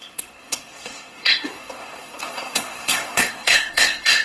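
Blacksmith's hand hammer striking a punch and hot iron on the anvil while hot punching a hole through an iron hook. A few light taps come first, then from about halfway a faster run of harder ringing blows, about three a second, the loudest near the end.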